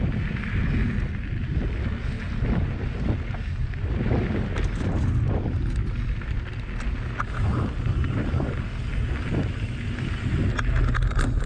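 Wind buffeting the microphone over the rumble of mountain-bike tyres rolling on a gravel and dirt trail, with scattered clicks and rattles from about four and a half seconds in.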